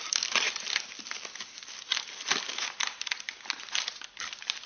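Crinkling and rustling of thin nitrile gloves being pulled from their cardboard dispenser box, a run of quick, irregular crackles and scrapes.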